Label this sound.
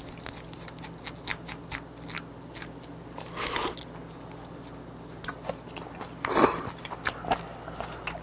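chewing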